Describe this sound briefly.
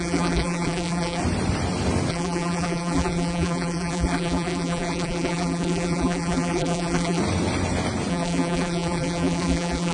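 Steady, loud rushing of wind buffeting the microphone, with no pauses or changes.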